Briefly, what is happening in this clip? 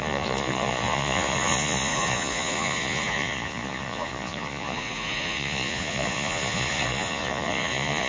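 Steady underwater noise picked up by a camera in a dive housing.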